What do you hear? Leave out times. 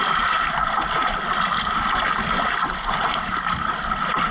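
Sea water sloshing and splashing against the hull of a small outrigger boat over a steady hum, with a few light knocks.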